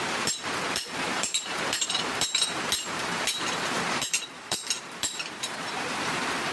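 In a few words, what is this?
hammer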